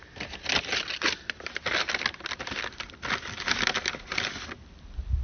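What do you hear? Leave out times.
Paper takeout bag rustling and crinkling as it is handled and opened and a burger box is pulled out of it. It comes in two spells of rustling.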